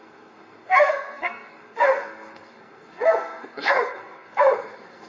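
A dog barking, about six short barks roughly a second apart, starting about half a second in.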